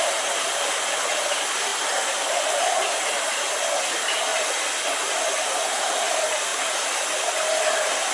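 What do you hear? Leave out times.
Steady, even outdoor hiss with no distinct events, under a faint wavering murmur.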